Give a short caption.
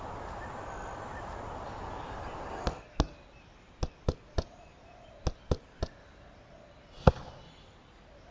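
Scattered sharp knocks.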